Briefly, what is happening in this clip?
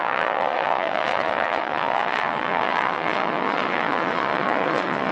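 Avro Vulcan XH558's four Rolls-Royce Olympus turbojets running loud and steady as the delta-wing bomber banks overhead.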